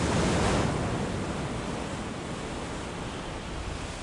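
Rushing noise of rough sea and wind, swelling just after the start and then slowly fading.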